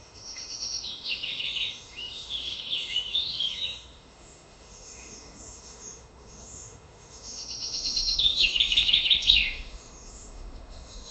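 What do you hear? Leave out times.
High-pitched animal calls outdoors.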